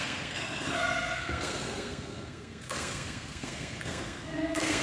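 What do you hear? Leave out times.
Badminton rackets striking a shuttlecock during a rally.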